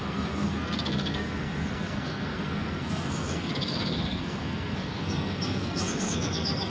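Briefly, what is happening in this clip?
Outdoor ambience.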